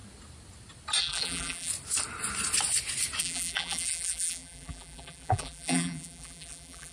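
Light, irregular taps and knocks of a hammer on a pin punch at a classic Mini's gearbox selector rod, drifting out the pin that holds the rod's collar. The loudest tap comes about half a second in; the others are fainter and scattered.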